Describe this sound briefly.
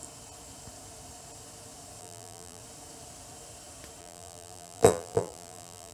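Steady low hum of the stove-top steamer setup.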